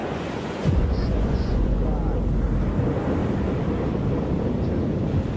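Saturn V rocket launch: a steady rushing roar, joined by a deep rumble about half a second in as the engines build up.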